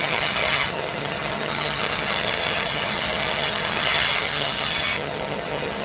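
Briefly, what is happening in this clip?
CNC mill's end mill cutting steel under a coolant spray.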